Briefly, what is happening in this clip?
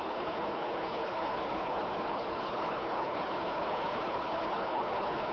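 Harrier jump jet hovering, its Rolls-Royce Pegasus turbofan running with loud, steady jet noise that holds level throughout.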